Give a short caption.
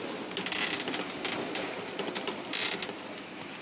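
A sailboat's woodwork and fittings creaking, clicking and knocking irregularly over a steady rush of noise as the boat works in a swell.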